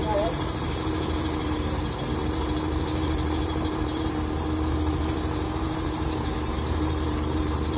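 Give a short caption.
A vehicle engine idling with a steady hum, under a constant high hiss; faint voices come in briefly a couple of times.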